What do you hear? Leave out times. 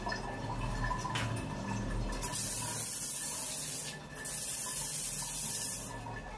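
Water spraying from a handheld health faucet (bidet spray gun) in short bursts as its trigger is pressed, hitting the tiled wall and floor.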